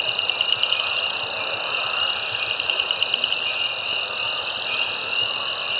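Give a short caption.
Dense frog chorus of spring peepers and Cajun chorus frogs calling without pause.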